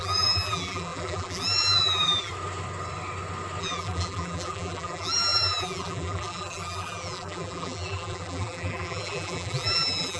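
A cat mewing: about half a dozen short, high-pitched mews spaced a second or several apart, each rising and then falling in pitch, over a faint steady hum.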